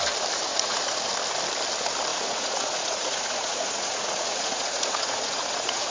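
Steady, even rushing background noise of an outdoor scene, with no distinct events standing out.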